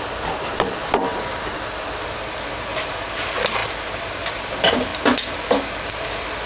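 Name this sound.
hand tools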